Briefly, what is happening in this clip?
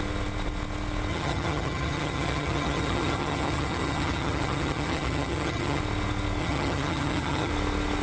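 Small ultralight airplane's engine and propeller running at a steady speed while taxiing, with a strong low rumble under a steady engine tone.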